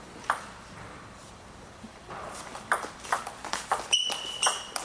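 Table tennis ball clicking off the rackets and the table: a single click about half a second in, then a quick rally of clicks from about three seconds in, roughly three a second. Two short high squeaks come near the end.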